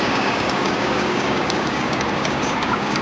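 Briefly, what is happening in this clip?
Ford 8000 truck's Caterpillar diesel engine running while the truck drives, heard from inside the cab, with scattered rattles and ticks.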